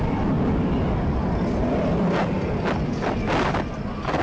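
Wind buffeting the camcorder microphone: a loud, unsteady low rumble, with several sharp gusts or crackles in the second half.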